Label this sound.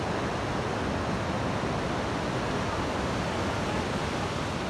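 river water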